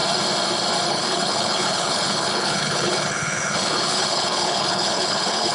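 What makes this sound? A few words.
metal lathe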